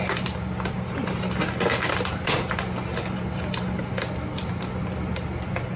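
Plastic dog-treat pouch crinkling and crackling in short clusters of sharp clicks as it is handled and opened, with one louder crack about two and a half seconds in. A low steady hum runs beneath.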